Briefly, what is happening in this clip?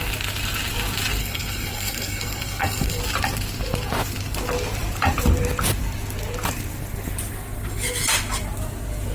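A sandwich sizzling steadily in a flat griddle pan, with scattered taps and scrapes of a plastic slotted spatula pressing and turning it against the pan.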